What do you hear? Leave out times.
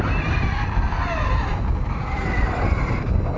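Losi Super Baja Rey RC truck's brushless electric motor whining, rising and falling in pitch as the throttle is worked while it drives on grass, over a low rumble of wind on the microphone.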